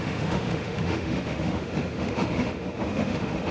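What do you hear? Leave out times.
HO scale model freight train rolling past on the track.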